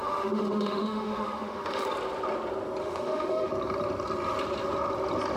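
Double bass layered through a looper into a drone of long held notes, with a lower note sounding for about a second near the start.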